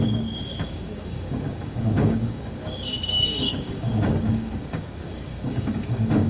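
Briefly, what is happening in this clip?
Bus running along the road.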